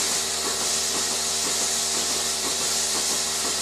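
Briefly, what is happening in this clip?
Electric sheep-shearing handpiece running steadily while clipping a sheep's fleece, a continuous motor hum with a fast, even rhythm from the reciprocating cutter.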